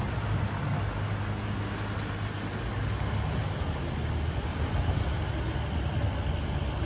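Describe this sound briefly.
Kubota tractor's diesel engine running steadily under load while working a rotary tiller.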